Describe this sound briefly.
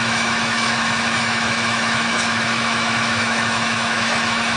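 Steady room hum and hiss.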